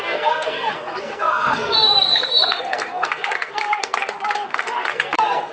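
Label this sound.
crowd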